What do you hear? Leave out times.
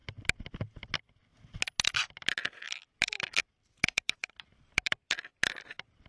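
Downhill mountain bike rattling and scraping down a rough, dry dirt trail. Tyres crunch over dirt and rocks, and the bike gives off a rapid run of sharp clicks and knocks, coming in uneven spells.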